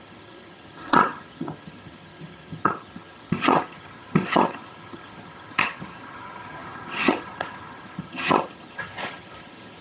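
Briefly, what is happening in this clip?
Kitchen knife cutting a red carrot on a wooden cutting board, one slow cut at a time.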